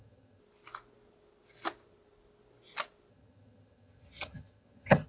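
Football trading cards being flipped through one at a time: five faint, soft flicks about once a second, the last one, near the end, a little louder.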